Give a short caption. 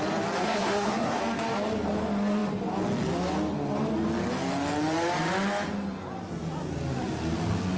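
Several demolition-derby cars' engines revving up and down together as they race around a dirt figure-8 track, their pitches rising and falling and overlapping.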